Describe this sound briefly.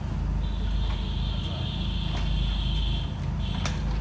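Workshop noise while an engine hangs from a hydraulic engine crane.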